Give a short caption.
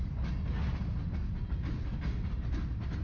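Freight train rolling by on the adjacent tracks.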